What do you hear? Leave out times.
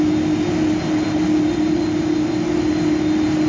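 McDonnell Douglas MD-11's three jet engines running at taxi idle: a steady loud roar with a strong, even hum beneath it.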